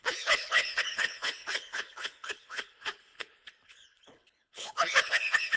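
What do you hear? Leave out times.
Laughter: quick, high-pitched giggling and chuckling.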